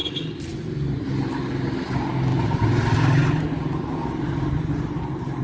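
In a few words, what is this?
vehicle engine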